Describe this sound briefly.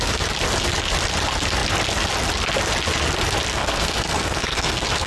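Heavy rain falling steadily, a dense patter of drops splashing on a wet surface with sharp individual drop hits, over a low rumble.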